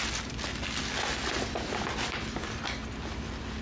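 Paper rustling and crinkling as a greeting card is handled and opened beside a gift bag of tissue paper, with a few sharp crinkles between about one and three seconds in.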